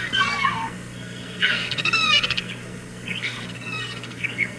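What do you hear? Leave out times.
A flock of birds calling in repeated bursts of quick, rising-and-falling chirps, several birds at once, with a steady low hum underneath.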